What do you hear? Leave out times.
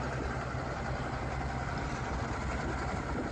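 Case IH 7250 Magnum tractor's six-cylinder diesel engine running steadily at low speed as the tractor drives slowly past.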